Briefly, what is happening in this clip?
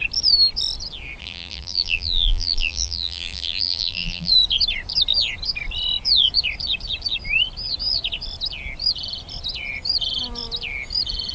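Dense chorus of many small birds singing at once: a constant overlap of quick, high chirps and short sweeping notes.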